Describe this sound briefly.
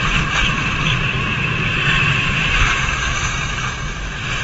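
Skis sliding steadily over a groomed snow piste, with wind noise on an action camera's microphone.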